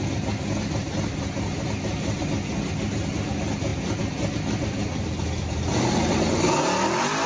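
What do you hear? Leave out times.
1966 Chevelle station wagon's big-block Chevy V8 idling loud and steady.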